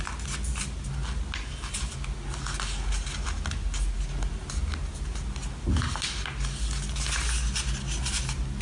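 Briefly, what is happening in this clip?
A sheet of paper being folded into a paper airplane by hand.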